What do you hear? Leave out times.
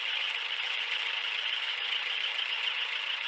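Massey Ferguson 165 tractor engine idling steadily while its front loader holds a log.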